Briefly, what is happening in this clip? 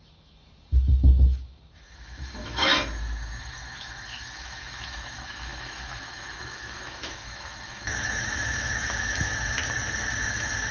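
Beaten egg frying in oil in a nonstick pan.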